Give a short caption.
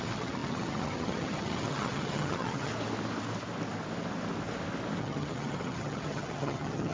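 A large rescue helicopter flying low over the sea.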